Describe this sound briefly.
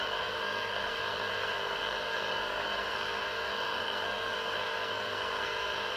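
Small 12-volt air compressor running steadily while inflating an old tractor tire, its motor giving an even, unchanging drone.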